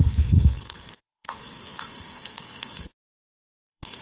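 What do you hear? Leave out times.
Pen or stylus tapping and scratching on a tablet screen while writing: a string of faint sharp clicks with two spells of dull low thumps. The sound keeps cutting out to dead silence.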